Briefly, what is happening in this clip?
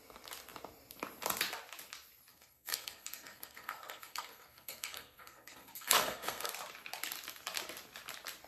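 Crinkling and rustling of a sterile surgical glove wrapper being peeled open and unfolded, full of sharp crackles.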